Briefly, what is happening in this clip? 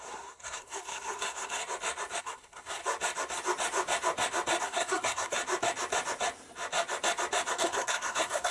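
Flush-cut saw sawing through wooden trim in fast, even back-and-forth strokes, trimming a protruding end flush.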